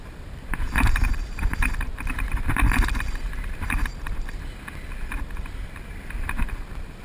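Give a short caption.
Kayak being paddled: the paddle blades dip and splash through the water in a run of strokes.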